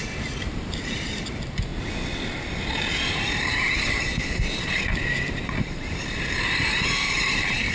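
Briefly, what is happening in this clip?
Radio-controlled car's motor and drivetrain whining as it drives over dirt, swelling and fading as it speeds up and slows, with a few sharp knocks.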